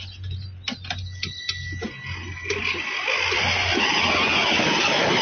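Battery-powered ride-on toy 4x4 car's electric drive motors and gearboxes running with a low hum and a few sharp clicks, joined by a faint steady whine. About three seconds in it gives way to a louder, even rushing noise.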